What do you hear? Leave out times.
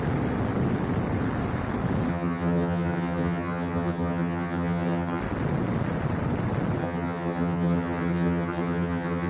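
Kerala temple fireworks (vedikettu).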